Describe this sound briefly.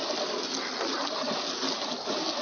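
Hot water poured from a bucket, splashing and running over a car's engine bay: the rinse that washes off the degreaser foam. The pouring and splashing goes on without a break.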